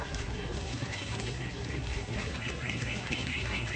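A songbird singing a rapid run of short repeated chirps, about five a second, starting about a second in, over a steady low rumble.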